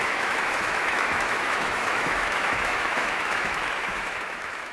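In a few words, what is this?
applause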